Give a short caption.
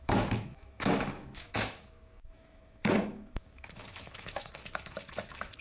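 A few sharp thunks as a plastic basin and its contents are set down on a wooden table.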